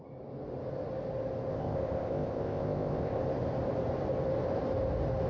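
Razor Edge automatic car wash machinery starting up, heard from inside the car: a motor comes on, builds over a second or so and settles into a loud, steady running with a constant tone and a low hum.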